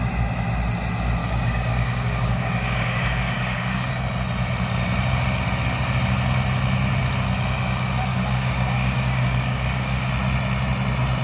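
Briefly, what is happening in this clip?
Massey Ferguson 360 tractor's diesel engine running steadily under load, hauling a trolley heavily loaded with sugarcane.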